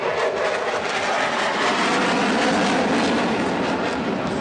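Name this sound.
jet engine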